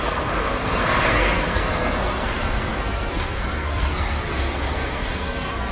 Ascolto il tuo cuore, città. I listen to your heart, city. Several chapters **SCROLL DOWN FOR ALL RECORDINGS ** - Sunday walk with ice cream and bells in the time of COVID19 Soundwalk
"Sunday walk with ice cream and bells in the time of COVID19" Soundwalk
Chapter XCIII of Ascolto il tuo cuore, città. I listen to your heart, city
Sunday, May 31st 2020. San Salvario district Turin, walk to a borderline “far” destination. One way trip eighty-two days after (but day twenty-eight of Phase II and day fifteen of Phase IIB and day nine of Phase IIC) of emergency disposition due to the epidemic of COVID19.
Start at 11:42 a.m. end at 00:18 p.m. duration of recording 26'10''
The entire path is associated with a synchronized GPS track recorded in the (kmz, kml, gpx) files downloadable here:
Piemonte, Italia, 31 May 2020, 11:42